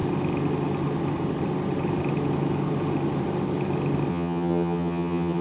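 1973 Carrier window air conditioner running on cool: a steady compressor hum under the even rush of its squirrel-cage blower. The unit is cooling well, its coil running cold.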